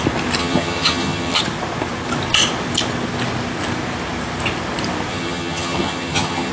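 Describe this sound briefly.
Close-miked eating sounds: irregular sharp crunches and mouth clicks as people bite into and chew pizza and crispy fried chicken.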